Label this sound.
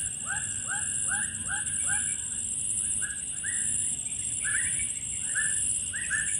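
bird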